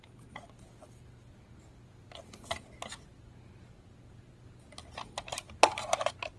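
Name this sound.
handling noise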